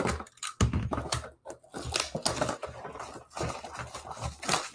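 Clear plastic shrink wrap on a cardboard trading-card box being slit with a utility knife and peeled off, crinkling and crackling in a dense run of small crackles.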